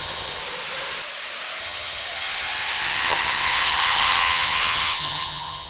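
Propeller hum of a 7-inch FPV quadcopter on 3D-printed eight-blade propeller hubs, 32 blades in all, flying low past close by. The hum rises in pitch and is loudest about four seconds in, then eases off as the drone moves away.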